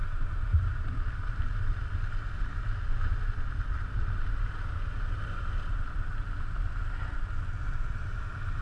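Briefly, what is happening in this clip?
Motorcycle riding slowly on a gravel track: a steady low engine rumble with wind on the microphone.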